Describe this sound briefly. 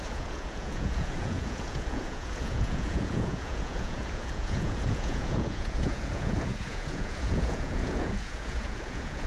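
River rapids rushing and splashing against the bow of an inflatable kayak, with wind buffeting the microphone in gusty low rumbles.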